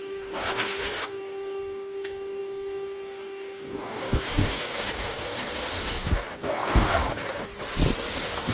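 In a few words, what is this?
compressed air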